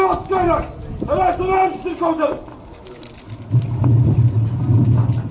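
A man's voice over the public-address system calling out a few long, drawn-out syllables. About three and a half seconds in, a low rumble follows for under two seconds.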